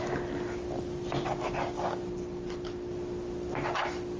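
Kitchen knife slicing cooked rotisserie chicken breast on a cutting board: quiet cutting and rubbing sounds, with a few light taps of the blade against the board, over a faint steady hum.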